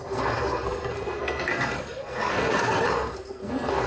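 Plastic toy garbage truck pushed across a hardwood floor, its wheels and mechanism rumbling and rattling.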